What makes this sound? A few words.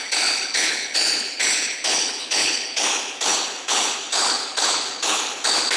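hammer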